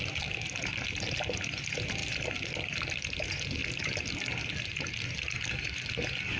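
Thick fish gravy (meen kuzhambu) boiling in a clay pot: a steady, faint bubbling with many small pops, the gravy boiled down and thickened.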